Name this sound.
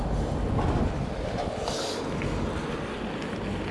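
mountain bike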